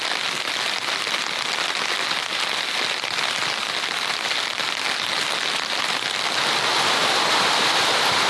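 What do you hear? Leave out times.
Steady heavy rainfall.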